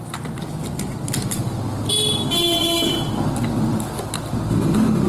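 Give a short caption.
Small screwdriver turning brass terminal screws on a 3-pin socket, with faint metal clicks and scrapes as the wires are clamped.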